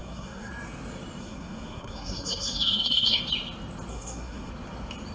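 Birdsong from a nature video playing on a television: a quick run of short chirps about two seconds in, over a steady low hiss.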